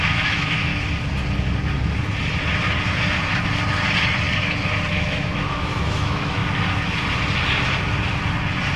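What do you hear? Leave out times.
John Deere S660 combine harvester running under load while harvesting corn.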